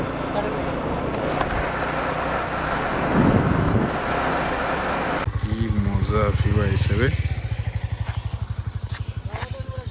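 Motorcycle riding at speed, with wind rushing over the microphone and the engine running underneath. After a cut about five seconds in, a sport motorcycle's engine idles with a steady, rapid putter, and voices briefly join it.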